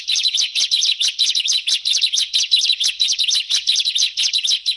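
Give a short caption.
Ciblek (prenjak) songbird calling loud and fast.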